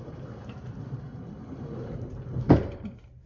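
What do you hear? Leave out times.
Edson pedestal steering wheel being turned from port to starboard, the steering gear giving a steady low rumble as it runs, with two sharp knocks.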